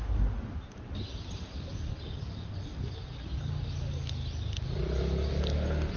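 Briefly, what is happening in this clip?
Outdoor ambience: faint bird chirps over a low, steady rumble of distant traffic.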